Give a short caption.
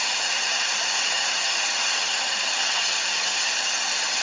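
Homemade jet engines running at a steady high speed.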